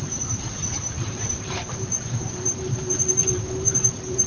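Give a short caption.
Steady high-pitched drone of insects.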